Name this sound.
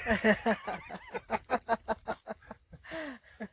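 splash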